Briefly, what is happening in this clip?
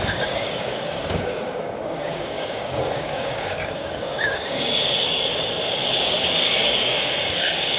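Small four-wheeled rescue robot driving over plywood ramps: a steady mechanical rumble over background hiss.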